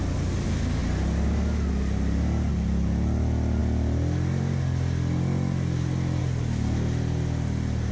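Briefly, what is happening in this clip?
ATV engine, heard close up from a camera on the quad, running under load with its note rising and falling as the throttle is worked while it drives through muddy water, with water and mud splashing.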